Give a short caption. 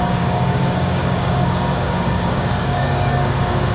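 Rail-grinding train at work, its grinding stones running on the rails: a steady grinding rush with a low drone and a thin steady whine.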